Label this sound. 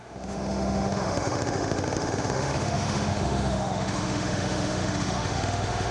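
chainsaw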